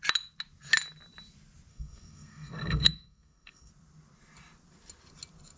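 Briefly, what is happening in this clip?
Steel transfer-case parts, a splined shaft and a toothed gear hub, being handled and fitted together on a workbench: a series of metallic clinks and knocks, several with a short ring.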